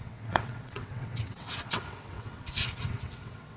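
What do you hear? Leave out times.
A basketball bouncing on an outdoor court: a few separate sharp bounces.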